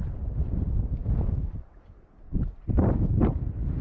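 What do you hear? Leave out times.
Wind buffeting the microphone.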